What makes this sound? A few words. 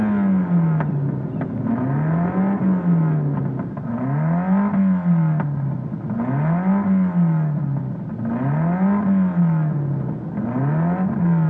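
car engine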